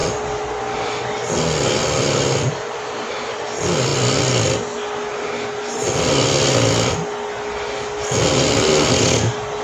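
A sleeping woman snoring loudly and regularly: four full snores plus the end of one at the start, each about a second long and about two seconds apart, a low buzzing tone with breathy hiss.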